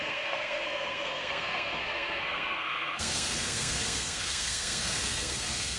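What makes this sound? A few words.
steam locomotive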